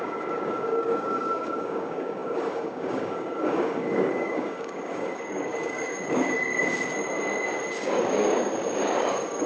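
R62A subway car running with its wheels squealing on a curve: a thin steady squeal over the car's rumble, which jumps to a higher pitch about three and a half seconds in and fades near the end.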